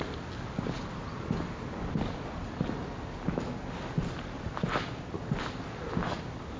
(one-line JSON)
{"title": "velbert, langenberg, hauptstrasse, gang durch altstadt", "description": "gang durch die altstadt von langenberg, mittags, kofsteinpflaster, enge gassen\nstarker an- und abstieg, zu beginn konversation über stadtgeschichte\nsoundmap nrw: social ambiences/ listen to the people - in & outdoor nearfield recordings", "latitude": "51.35", "longitude": "7.12", "altitude": "124", "timezone": "GMT+1"}